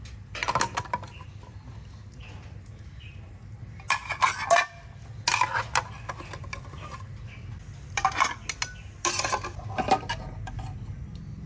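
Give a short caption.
A metal spoon clinking and scraping against metal mess tins as boiled eggs are scooped out and set down, in several short bursts of clinks.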